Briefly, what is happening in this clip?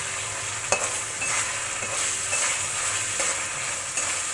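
Spice paste with baby corn and paneer sizzling in a kadhai, with a steel spatula stirring and scraping it and clinking against the metal pan.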